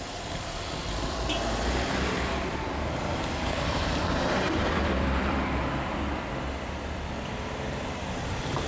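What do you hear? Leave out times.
Road cars driving one after another over a railway level crossing, engine and tyre noise swelling and fading as each passes.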